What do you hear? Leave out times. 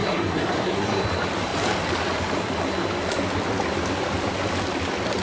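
Steady rush of a creek, with the faint whine of an RC crawler's Holmes Hobbies 550 21T brushed motor rising and falling in pitch as it crawls slowly over rocks.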